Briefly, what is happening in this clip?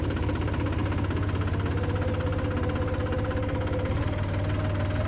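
Engine of a 50 HP, 2700 cc Massey Ferguson Dynasmart 4x4 tractor running steadily under way while the forward-reverse shuttle is worked.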